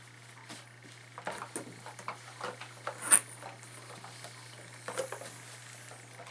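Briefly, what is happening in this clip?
Scattered soft clicks and rustles of pants fabric being smoothed and lifted on an ironing board, and a steam iron being moved and set down, over a steady low hum.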